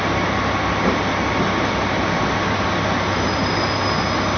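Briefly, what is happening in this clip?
JR Hokkaido 733-series electric train running slowly in along the platform, a steady rumble and hum with a faint steady tone.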